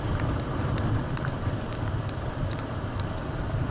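Motorcycle riding noise: a steady low rumble of engine and wind rush, with scattered short, sharp ticks.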